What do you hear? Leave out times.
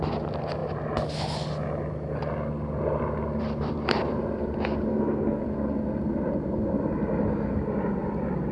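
Aircraft passing overhead: a steady low engine drone, with a few short knocks from the phone being handled.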